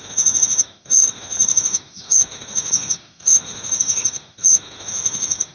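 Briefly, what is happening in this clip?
Cuckoo chick begging.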